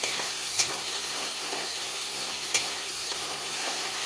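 Ground mustard paste sizzling in hot oil in an aluminium kadhai while a steel spatula stirs it, with a few light ticks.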